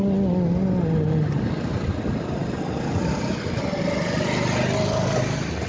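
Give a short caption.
Street traffic: cars driving past close by.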